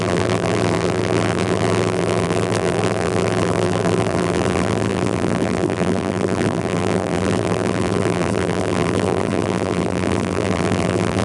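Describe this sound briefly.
Sightseeing cruise boat's engine running at a steady cruising drone, with water rushing past the hull.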